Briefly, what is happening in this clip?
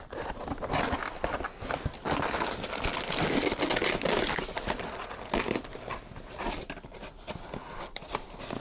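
Plastic bags of building bricks crinkling and rustling inside a cardboard box as it is handled and its flaps are folded shut, with scattered sharp clicks.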